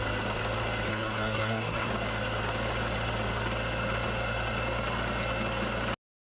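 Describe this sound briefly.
Ditch Witch RT40 trencher's engine running steadily under load while its digging chain cuts through soil.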